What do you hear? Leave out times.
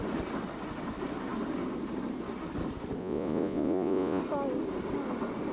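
Dog sled running over snow: a steady rough scraping and rattling from the runners and sled.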